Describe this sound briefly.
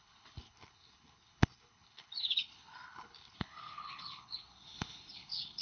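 Small birds chirping.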